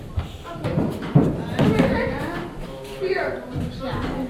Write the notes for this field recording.
a second recording of the same location, soundmpa nrw - social ambiences and topographic field recordings